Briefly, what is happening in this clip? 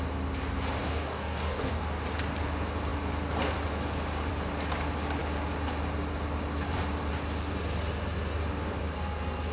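Tracked demolition excavator's diesel engine running steadily under load, with a few sharp cracks and crashes as its arm pulls at the building's roof timbers and stonework.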